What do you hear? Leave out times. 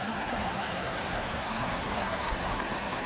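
Steady rushing of flowing creek water, an even hiss.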